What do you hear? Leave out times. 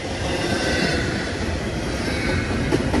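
A double-stack container freight train rolling past close by. Its wheels on the rails give a steady heavy rumble.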